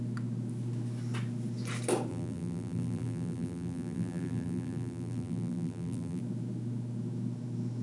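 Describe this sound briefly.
A steady low hum, with a few small clicks and taps of pliers and solder wire being set on the pistons of an open engine block.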